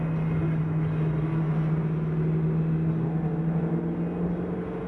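Car engine droning at steady revs while cruising, heard from inside the cabin, its pitch easing slightly lower near the end.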